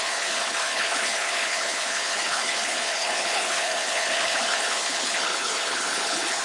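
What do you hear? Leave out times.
Deerma DX700 handheld stick vacuum cleaner's 600-watt motor running steadily, a loud rush of air with a steady whine; the strong suction and exhaust airflow are its normal running state.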